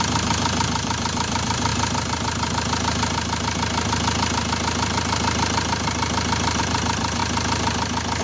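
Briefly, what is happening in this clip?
Four-cylinder common-rail diesel engine of a Peugeot Boxer van idling steadily, with a fast, even injector clatter and a steady whine over a low hum.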